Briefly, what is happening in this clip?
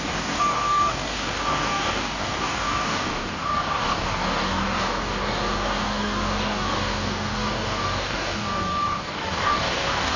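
Mack E7 12-litre inline-six diesel of a dump truck running.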